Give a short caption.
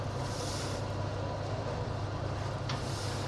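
Automatic pouch packing machine running through its cycle, with a steady low hum.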